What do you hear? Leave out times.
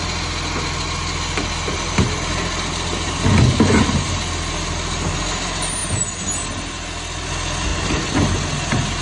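Side-loading garbage truck's diesel engine running steadily while its hydraulic arm lifts and tips wheelie bins.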